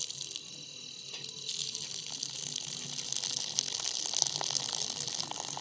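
Starchy cooking water pouring out of a pot of boiled rice past a lid held ajar, falling onto the ground in a steady stream that grows heavier about one and a half seconds in.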